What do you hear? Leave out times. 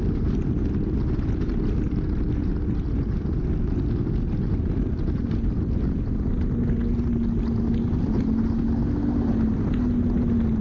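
Bass boat outboard motor running underway, with wind rushing on the microphone.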